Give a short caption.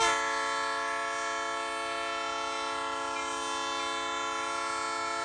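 Diesel freight locomotive's air horn sounding several notes at once over the low rumble of the passing train.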